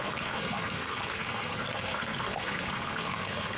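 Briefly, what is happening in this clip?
Steady trickling, running water, like a small stream or fountain, going on without a break.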